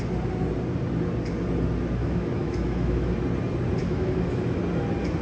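Budd Arrow III electric multiple unit rolling slowly past: a steady low hum and rumble of its motors and running gear, with light ticks about once a second.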